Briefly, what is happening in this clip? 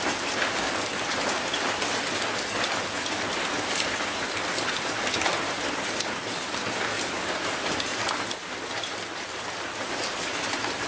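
Steady rain falling on concrete and an old rusty metal gate: an even hiss dotted with many sharp ticks of single drops.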